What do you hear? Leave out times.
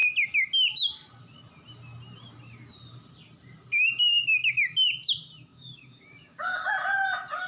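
Oriental magpie-robin singing.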